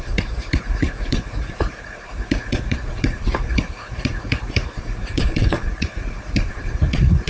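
Pen stylus tapping and clicking on a tablet surface while handwriting: a string of sharp, irregular clicks, a few each second.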